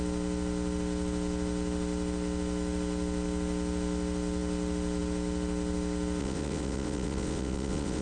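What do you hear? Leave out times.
Steady, faint electrical hum with several even tones and no other sound.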